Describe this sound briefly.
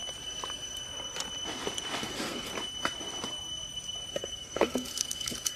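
A steady, high-pitched insect drone, with scattered crackles and clicks as a piece of crisp deep-fried snake is picked up and pulled apart by hand.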